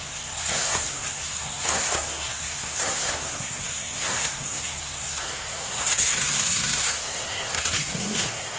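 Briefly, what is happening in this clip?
Upholstery extraction cleaner's vacuum motor running steadily with a high whine.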